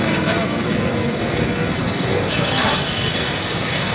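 Indistinct talking of a crowd standing in a street, over a steady wash of road traffic noise.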